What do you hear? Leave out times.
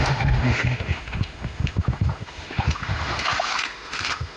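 A hooked fish splashing and thrashing in shallow river water as it is reeled in and pulled onto a stony bank.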